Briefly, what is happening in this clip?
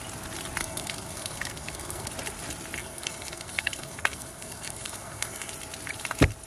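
Steady spattering, crackling water noise with a faint steady hum, as from a bass boat's livewell aerator spraying water.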